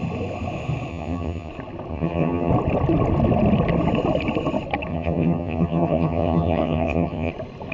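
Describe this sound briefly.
Scuba diver breathing through a regulator underwater.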